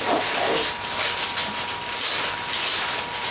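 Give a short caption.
Tissue paper rustling and crinkling in irregular bursts as it is unfolded by hand inside a cardboard cake box.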